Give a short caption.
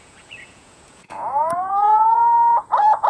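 Loud animal calls.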